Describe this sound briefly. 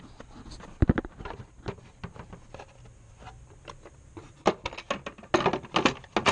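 Irregular hard plastic clicks and knocks as an engine's air intake housing is worked and pushed into place by hand.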